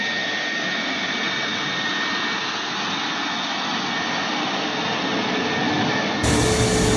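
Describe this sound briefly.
Su-57 fighter's twin jet engines running at low power, a steady whine with high fixed tones.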